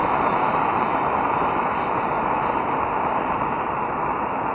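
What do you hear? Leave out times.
Fire Maple X3 gas canister stove burner running steadily with water boiling hard in its pot: an even hiss that gets gradually a little quieter.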